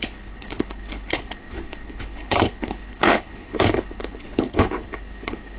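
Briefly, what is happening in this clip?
Clear plastic test-lead storage case being handled and opened: a string of irregular sharp plastic clicks and snaps from its lid and latch.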